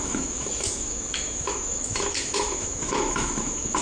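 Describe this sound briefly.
Irregular small clicks, taps and rustles as screws are fitted by hand into a plastic TV stand neck and its cling-film-wrapped base.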